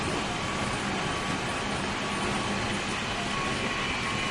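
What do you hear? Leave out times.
Meitetsu Series 3100 electric train running steadily at speed, with an even rolling rumble and faint steady high tones over it.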